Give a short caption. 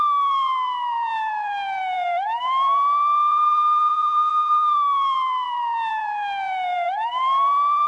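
Emergency vehicle siren wailing: the pitch rises quickly, holds for a moment.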